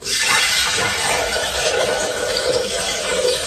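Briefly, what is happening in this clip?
Water poured from a glass measuring jug into a Thermomix's stainless-steel mixing bowl.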